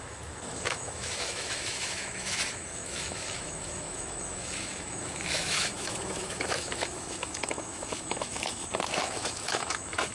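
Gloved hands working in wet, sandy soil and handling rose canes: scattered rustles and small clicks, one sharp click about half a second in, then busier handling sounds over the last few seconds.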